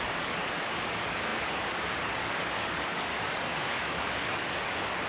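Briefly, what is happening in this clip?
Steady rain falling, an even hiss that holds at one level throughout, with no thunder.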